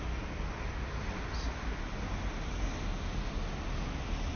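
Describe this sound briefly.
Steady road traffic noise from a busy multi-lane road: a continuous rumble and hiss of passing cars and trucks.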